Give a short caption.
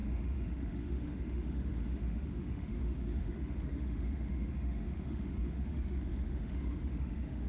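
Steady low rumble inside the cabin of a Boeing 737-800 on the ground after landing, even throughout with no distinct events.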